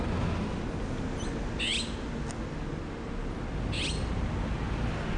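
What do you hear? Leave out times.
Azure-winged magpies giving short calls now and then, some in quick pairs, over a steady low rumble of road traffic.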